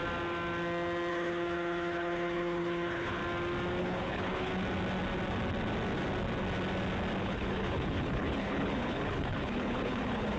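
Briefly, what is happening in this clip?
Small model-airplane engine running loud and close, with rushing wind noise over the onboard microphone.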